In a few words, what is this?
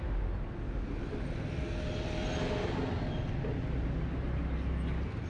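scooter engine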